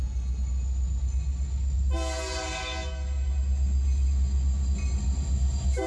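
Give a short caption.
Union Pacific diesel freight locomotive sounding its horn for the grade crossing.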